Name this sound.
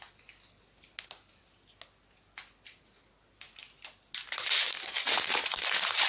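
plastic bag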